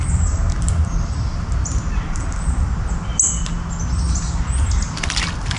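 Small songbirds calling: scattered short, high chirps, with one sharp chirp about three and a half seconds in that is far louder than the rest, over a steady low rumble. A couple of brief soft ticks come near the end.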